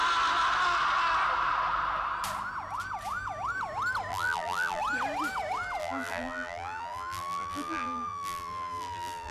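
A man screams in anguish for about two seconds. Then an ambulance siren starts: a fast warbling yelp, about three rises and falls a second, which near six and a half seconds in changes to a slow wail that rises and then falls away.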